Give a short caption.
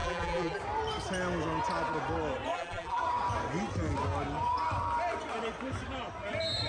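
Basketball being dribbled on a hardwood gym floor, mixed with spectators' voices and shouts that echo through the large hall.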